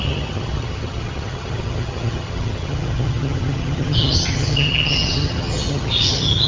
Abandoned camp. The building with dining-room. Scaterred trash, broken windows...
Klaipėdos apskritis, Lietuva, 21 July